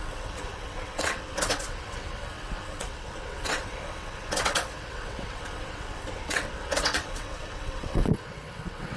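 Motorised plastic marble run in operation: balls click and clatter along the spiral tracks in short irregular clusters over a faint steady motor hum, with one louder low thump about seven and a half seconds in.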